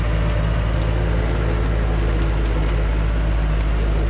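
Engine of a heavily loaded acacia-log truck running steadily under load as it pushes through deep mud after getting stuck.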